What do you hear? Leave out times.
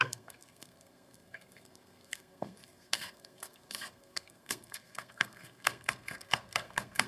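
Chopsticks beating an egg mixture with vegetables in a ceramic bowl.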